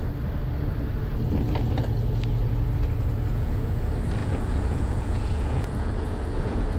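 Loud, steady wind rumble on the microphone of a road bicycle being ridden into a strong wind, with road and traffic noise under it.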